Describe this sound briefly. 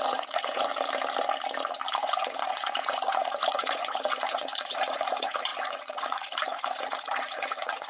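A steady stream of liquid splashing into a urinal: a person urinating.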